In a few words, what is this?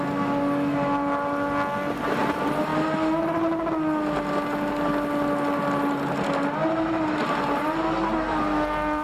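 car engine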